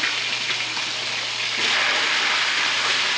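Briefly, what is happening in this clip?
Chicken pieces frying in hot oil in a grill pan.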